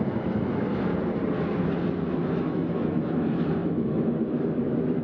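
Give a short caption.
Jet engines of a Lufthansa Airbus A321 airliner climbing out after takeoff at climb power.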